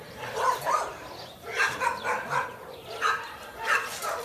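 Kenneled dogs barking, short barks repeating and overlapping throughout.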